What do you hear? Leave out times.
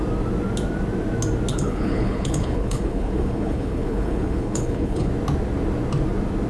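Computer mouse clicks, about a dozen short, sharp, faint clicks at irregular intervals over a low steady room hum.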